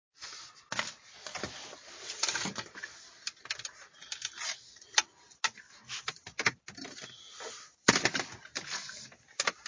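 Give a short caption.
Scattered plastic clicks, knocks and rustling from handling a handheld car vacuum cleaner's parts and power cord.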